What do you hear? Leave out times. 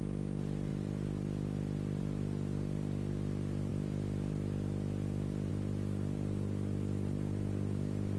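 Steady low electrical hum with many overtones, unchanging in pitch and level.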